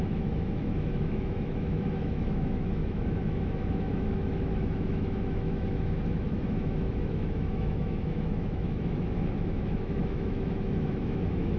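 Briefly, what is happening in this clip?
New Holland CR 5.85 combine harvester heard from inside its cab while harvesting: a steady drone of the engine and threshing machinery running under load, with several steady hum tones and no change in speed.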